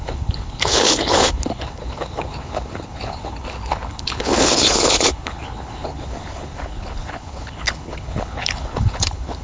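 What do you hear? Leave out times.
A person eating up close: chewing and crunching with many small wet clicks, broken by four short loud slurps of egg noodles.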